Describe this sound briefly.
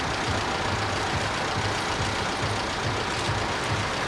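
Level-crossing warning bells ringing steadily and without a break while the barriers are down.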